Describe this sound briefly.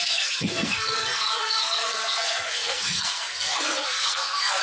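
Baby macaque squealing and crying in short, high-pitched bursts.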